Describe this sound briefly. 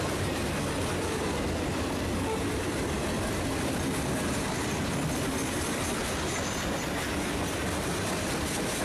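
Mixed freight train's cars rolling past at close range: a steady, loud rumble and clatter of steel wheels on the rails, with a faint thin squeal from the wheels.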